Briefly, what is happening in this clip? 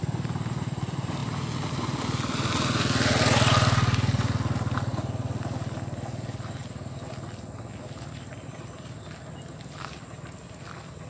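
Two motor vehicles pass one after the other, unseen. Each engine hum swells as it approaches and fades as it moves away.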